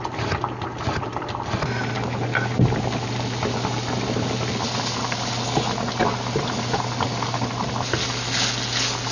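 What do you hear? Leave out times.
A stick (immersion) blender motor runs in short bursts in a glass beaker of egg yolks and oil, emulsifying mayonnaise.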